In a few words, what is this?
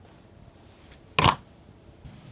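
pouring water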